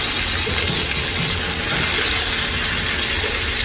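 Salmon steaks frying in melted butter and oil in a skillet: a steady, even sizzle.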